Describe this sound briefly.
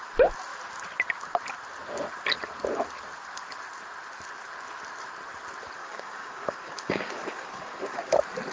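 Water gurgling and rushing over a GoPro's housing during a freediving session, loud and churning.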